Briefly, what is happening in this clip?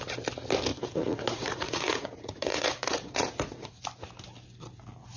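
A sealed cardboard box being torn open along its perforated tear strip.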